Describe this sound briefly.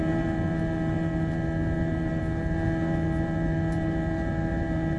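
Cabin noise of an Airbus A321-231 climbing out after takeoff: its IAE V2500 turbofan engines at climb power make a steady drone, several held tones over a low rumble.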